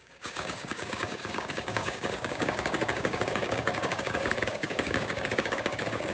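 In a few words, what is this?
box shaking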